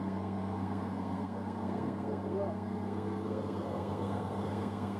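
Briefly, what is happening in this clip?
Diesel engine of a loaded Mitsubishi Fuso three-axle truck pulling slowly uphill.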